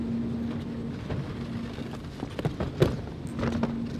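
Airport baggage carousel running, its belt giving a steady hum and rumble. Near the end come a few clicks and a sharp knock as a hard-shell suitcase is grabbed from the belt.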